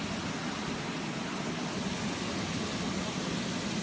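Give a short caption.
Industrial vegetable washing machine running: water from the spray-bar nozzles rushing and splashing steadily onto the greens and into the wash tank.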